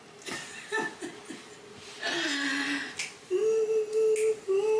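A woman's voice vocalizing without words: a breathy laugh-like burst, then short held sung or hummed notes, with a few sharp clicks in between.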